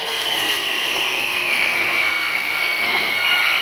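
Handheld electric circular saw cutting across a bangkirai hardwood plank. The motor's high whine sags in pitch under the load of the cut and climbs again near the end as the blade comes through.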